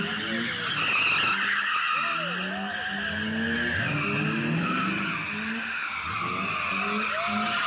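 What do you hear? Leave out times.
A car doing donuts: its tyres squeal without a break as they slide, and the squeal wavers in pitch and swells louder a few times.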